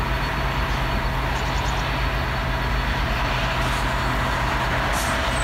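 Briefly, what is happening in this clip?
Class 66 diesel-electric freight locomotive's two-stroke V12 diesel engine droning steadily in the distance as the train approaches, growing slowly louder.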